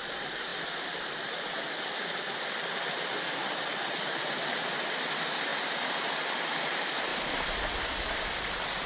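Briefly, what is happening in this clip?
Water from a small cascade rushing and splashing over rocks as a steady noise.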